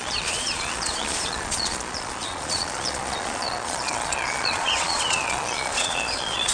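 Woodland birdsong: several birds giving quick chirps and warbling phrases throughout, over a steady rustle of footsteps along a leaf-littered path.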